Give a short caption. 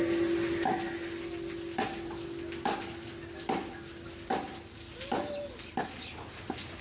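A heavy knife chopping beef on a thick wooden chopping block.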